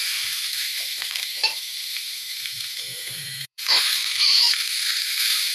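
Shredded cabbage, carrot and capsicum sizzling in hot oil in an iron kadhai, stirred and tossed with a perforated steel spatula that scrapes against the pan. The sound cuts out for an instant a little over three seconds in, then the stir-frying comes back louder.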